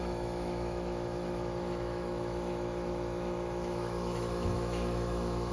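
2004 Carrier Comfort Series heat pump outdoor unit running in a defrost cycle, its compressor giving a steady hum of several fixed tones. A faint knock comes just before the end.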